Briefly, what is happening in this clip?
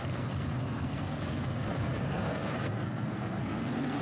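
A pack of big-block modified dirt race cars with V8 engines, running together around the track.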